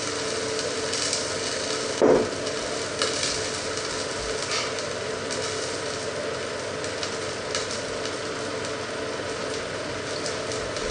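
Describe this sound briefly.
Steady sizzling from a lidded frying pan heating on the stove.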